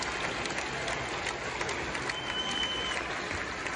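A crowd clapping and cheering in a dense, continuous patter of hands and voices, with a short high whistle a little over two seconds in.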